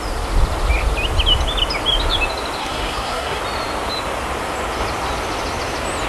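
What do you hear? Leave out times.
Diesel locomotive drawing a train towards the listener.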